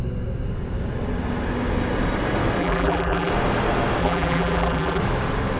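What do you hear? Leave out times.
Dark ambient soundtrack.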